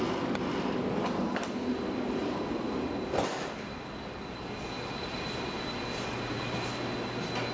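Steady drone of shipboard ventilation and refrigeration machinery, with one sharp knock about three and a half seconds in and a thin high whine from then on.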